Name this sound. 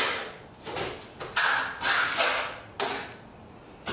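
plastering trowel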